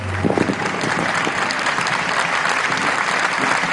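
Audience applauding, swelling in during the first second and then holding steady.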